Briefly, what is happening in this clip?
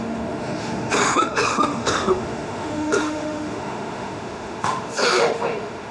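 A man coughing in short fits while a nasogastric tube is passed through his nose and down his throat, the tube irritating his throat.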